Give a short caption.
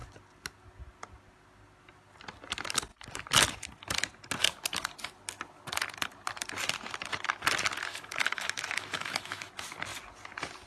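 Plastic food wrapper crinkling and rustling as it is handled, with scattered sharp clicks. The densest, loudest crinkling comes in two stretches.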